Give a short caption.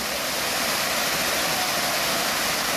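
Waterfall cascading over rocks down a gorge: a steady, even rush of falling water.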